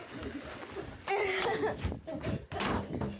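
Scuffling: several sharp thumps and knocks, with a short burst of muffled voice between them.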